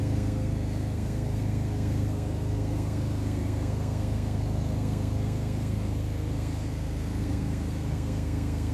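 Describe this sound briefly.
Tow boat's engine running steadily at towing speed: a deep, even drone, with a rushing noise from the wake and water.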